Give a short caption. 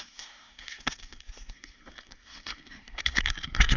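Underwater recording from a camera housing on a fishing line.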